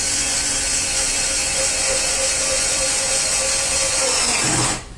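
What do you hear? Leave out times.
Small cordless screwdriver running steadily, driving in a screw that holds the subwoofer's woofer driver in its cabinet.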